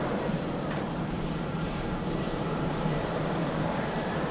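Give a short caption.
Jet engine noise of a Boeing 767-300ER rolling out along the runway just after landing.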